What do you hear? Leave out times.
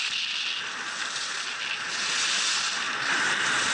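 Skis scraping and carving on hard-packed snow, with wind rushing over the microphone.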